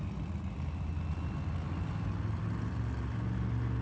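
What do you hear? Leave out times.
Monster truck's supercharged V8 engine revving hard.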